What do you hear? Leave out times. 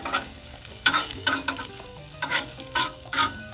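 Steel griddle spatula scraping and pushing fries across the flat-top of a Blackstone 22-inch griddle, over a steady sizzle of the potatoes frying.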